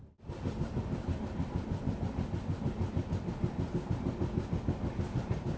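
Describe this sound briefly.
Moving passenger train.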